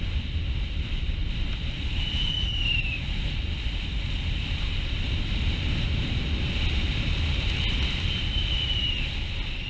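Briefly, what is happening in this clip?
Rushing wind on the microphone and road noise from a downhill mountain bike running fast over cobblestones.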